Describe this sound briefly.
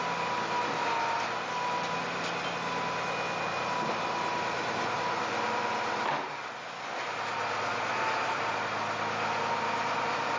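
Tractor engine running steadily while it pushes a rear-mounted scraper blade through manure, with a steady whine and a few sharp knocks.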